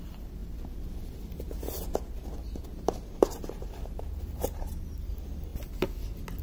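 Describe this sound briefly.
Handling noise from a plastic-wrapped earbud charging case being lifted out of its cardboard box and turned in the hand: scratchy rubbing with scattered light clicks, over a low steady hum.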